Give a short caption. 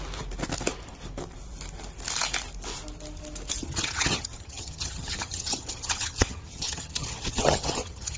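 Clear polythene wrap and packing tape on a cardboard parcel crinkling and tearing as it is cut and pulled open by hand.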